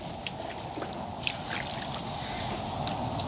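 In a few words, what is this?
crow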